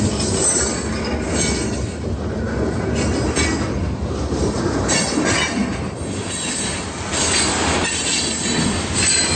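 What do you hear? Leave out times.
Freight cars rolling past close by: a continuous rumble of steel wheels on rail, with many irregular clicks over the rail joints and thin high squeals from the wheels.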